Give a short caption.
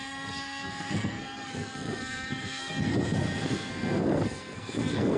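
Radio-controlled model helicopter flying overhead, its engine and rotor whine rising and falling in pitch as it manoeuvres. Gusts of wind buffet the microphone again and again.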